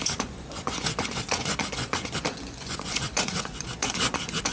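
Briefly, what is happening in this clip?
A screwdriver and pick working at a metal valve part clamped in a bench vise.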